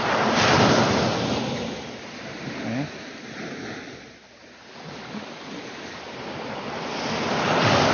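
Small sea waves breaking and washing up the beach in two swells, one about half a second in and another near the end, with a lull in between.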